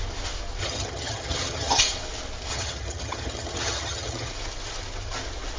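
Footsteps and scuffs on a gritty concrete tunnel floor over a steady low rumble, with one louder scrape about two seconds in.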